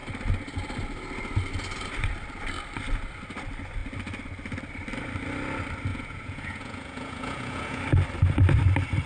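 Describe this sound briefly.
Dirt bike engine running while being ridden.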